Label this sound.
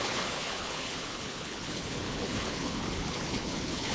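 ocean waves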